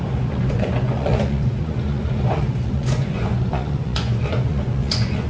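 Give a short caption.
Hairbrush strokes through a section of coily 4c natural hair.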